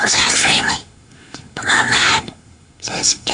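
A person whispering in three short bursts separated by pauses.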